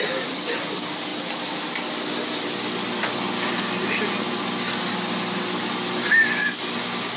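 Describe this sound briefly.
Food frying in a pan on a gas stove: a steady sizzling hiss.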